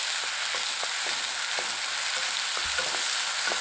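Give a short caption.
Ground spice paste sizzling steadily in hot oil in a non-stick kadai, with light scrapes and taps of a spatula as it is stirred and fried.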